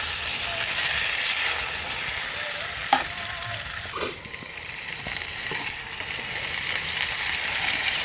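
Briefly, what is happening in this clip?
Meat sizzling in a frying pan over a burning Swedish fire log. A few light clicks.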